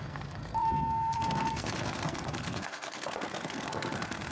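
A steady beep about a second long, then rapid fire from several paintball markers at once: a dense, fast stream of sharp pops that keeps going.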